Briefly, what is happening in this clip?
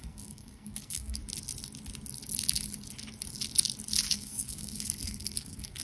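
Clear plastic protective film crinkling and tearing in faint, irregular crackles as it is peeled off a metal mesh watch bracelet.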